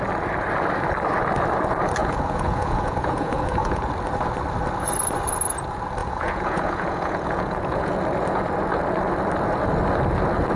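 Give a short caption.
Riding noise of a Mongoose Dolomite fat-tire e-bike at about 12 mph: the tires rolling over gravel and pavement and the bike rattling, a steady rumble with scattered small clicks.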